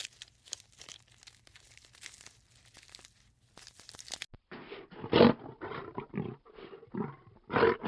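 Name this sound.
lion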